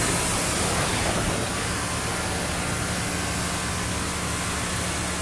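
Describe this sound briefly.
Steady loud hiss of several cutting torches burning through wet steel plate, with steam coming off the wet metal.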